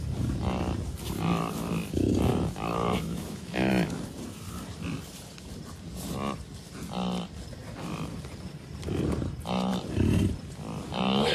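A herd of American bison cows and calves grunting, with many short calls overlapping one another. There are about fifteen calls, fewer in the middle of the stretch and loudest near the start and near the end.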